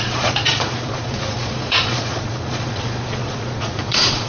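Sharp plastic clicks and knocks from the bassinet's frame and clips as the parts are fitted together: a few near the start, one about two seconds in, and the loudest a little after four seconds. A steady low hum runs underneath.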